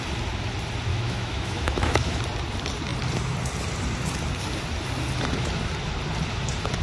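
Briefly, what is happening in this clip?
Outdoor city-street ambience on a wet day.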